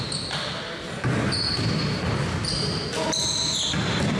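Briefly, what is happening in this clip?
Basketball game play in a large gym: the ball bouncing, sneakers giving many short high squeaks on the court floor, and voices echoing in the hall.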